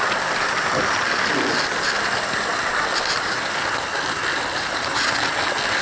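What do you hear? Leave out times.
Model railway train running on the track: a steady rushing hum of the model locomotive's motor and its wheels rolling on the rails, heard from a camera wagon riding on the train, with a few faint clicks from rail joints.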